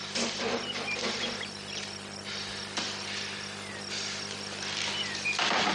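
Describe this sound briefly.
Crickets chirping steadily in the background, with a few knocks and thumps from someone moving about a room.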